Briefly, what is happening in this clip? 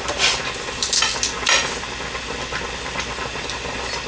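Kitchen utensils and dishware clinking and knocking as they are handled on a countertop: several short clusters of clatter.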